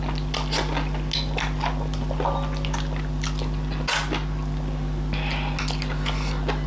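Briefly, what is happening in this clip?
Close-up mouth sounds of eating fufu, okra soup and chicken by hand.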